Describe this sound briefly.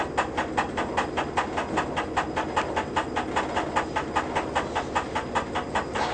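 Diesel engine of a halted tourist railcar idling.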